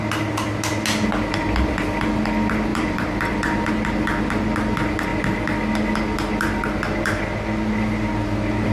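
A small hand sieve being tapped in a quick, even rhythm, about four taps a second for some seven seconds, to dust powdered sugar over baked empanadas. A steady hum of kitchen machinery runs underneath.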